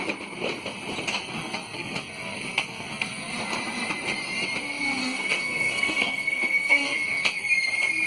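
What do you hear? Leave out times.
Passenger coaches of an arriving express train rolling slowly past, with a steady high-pitched squeal and irregular sharp clicks from the running gear.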